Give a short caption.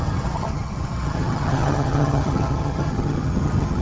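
Ducati Monster V-twin motorcycle engine under way, rising in pitch several times as it accelerates through the gears, over steady wind and road noise on the rider's microphone.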